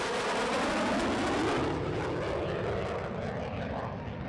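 USAF F-35A Lightning II's Pratt & Whitney F135 turbofan on a high-speed pass: loud jet noise comes on suddenly, and its pitch falls over the first couple of seconds as the jet goes by and recedes, easing off slightly toward the end.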